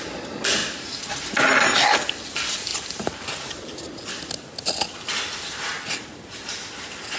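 Handling noise of small objects on a tabletop: a hand picking up a crumpled aluminium foil ball and setting a ruler beside it, with a few short rustles and clatters, the loudest about one and a half seconds in, then light clicks.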